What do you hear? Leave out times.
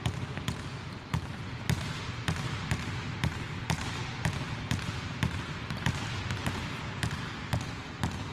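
Basketball dribbled on a hardwood court in a large empty arena.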